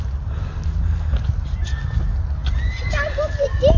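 Wind buffeting the microphone, a steady rumble. Near the end come a few short wavering squeals, and then a thump.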